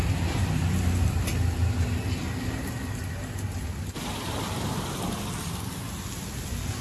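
A motor engine running with a low, steady rumble.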